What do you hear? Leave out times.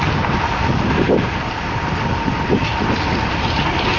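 City street traffic noise: a steady rush with a few small clicks and knocks.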